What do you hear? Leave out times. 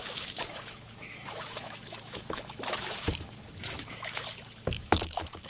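Kayak paddle strokes dipping into and splashing the water, a handful of uneven strokes, some louder than others.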